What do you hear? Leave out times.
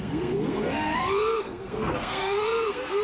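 Brushless motors and tri-blade propellers of a 5-inch FPV racing quadcopter (Cobra Champion 2207 2450kv motors, DAL Cyclone T5045C props), heard from its onboard camera.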